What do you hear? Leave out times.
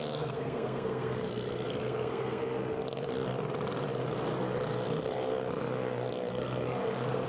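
Motorcycle engines running steadily as riders circle the vertical wooden wall of a well-of-death drum, a continuous loud drone with small rises and falls in revs.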